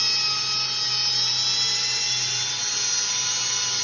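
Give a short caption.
A few short spritzes from a hand spray bottle.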